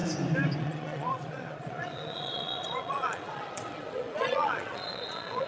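Wrestling shoes squeaking on the mat in short chirps, in scattered clusters as the heavyweights push and shift their feet. A high steady tone sounds twice, in the middle and near the end.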